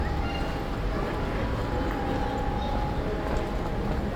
Ascolto il tuo cuore, città. I listen to your heart, city. Several Chapters **SCROLL DOWN FOR ALL RECORDINGS - La flânerie aux temps de la phase IIB du COVID19 Soundwalk
"La flânerie aux temps de la phase IIB du COVID19" Soundwalk
Chapter LXXXIII of Ascolto il tuo cuore, città. I listen to your heart, city
Thursday May 21 2020. Walking in the movida district of San Salvario, Turin four nights after the partial reopening of public premises due to the COVID19 epidemic. Seventy two days after (but day seventeen of Phase II and day four of Phase IIB) of emergency disposition due to the epidemic of COVID19.
Start at 9:48 p.m. end at 10:28 p.m. duration of recording 39’58”
The entire path is associated with a synchronized GPS track recorded in the (kml, gpx, kmz) files downloadable here:
Torino, Piemonte, Italia